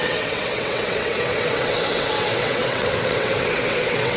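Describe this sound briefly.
Electric go-karts racing around an indoor track, a steady whirring noise of motors and tyres with no break or impact.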